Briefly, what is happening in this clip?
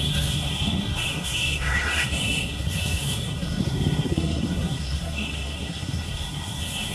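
A dense crowd of motorcycles running together in a slow procession, with horns honking now and then.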